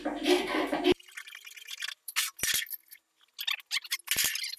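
A loud rattling rush for about a second and a half, then scattered sharp metallic clicks and clinks, from a pallet jack and its stack of iron weight plates under a knife lock-strength test rig.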